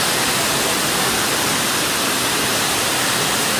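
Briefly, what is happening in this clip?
Steady rush of flowing water, an even hiss that does not change.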